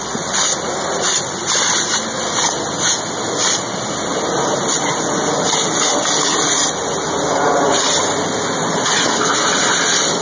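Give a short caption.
Pop-up lawn sprinkler head spraying a steady jet of water that hisses throughout, broken by irregular splashes as a dog bites and snaps at the stream.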